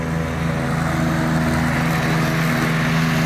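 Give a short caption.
Greenfield ride-on lawn mower engine running steadily as it mows.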